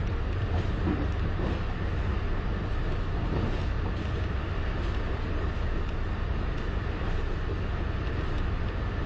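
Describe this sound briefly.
Commuter rail passenger coach running along the track, heard from inside the car: a steady low rumble of wheels on rail with a few faint knocks.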